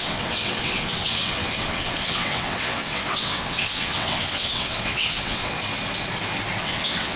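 Water running through an open wall-mounted hand-turned stop tap, a steady hiss with irregular small splashes. Water leaks out around the handle's spindle, which leaks only while the tap is open.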